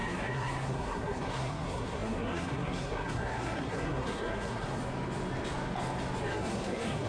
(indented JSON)
{
  "title": "Boston Logan Airport - Sitting Outside Starbucks",
  "date": "2022-05-24 04:18:00",
  "description": "Sitting outside the Starbucks in Terminal B. Starbucks was the only thing open at that early hour meanwhile a line started to form at the nearby Dunkin waiting for them to open",
  "latitude": "42.37",
  "longitude": "-71.02",
  "altitude": "9",
  "timezone": "America/New_York"
}